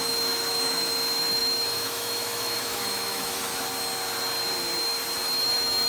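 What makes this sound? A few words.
vacuum cleaner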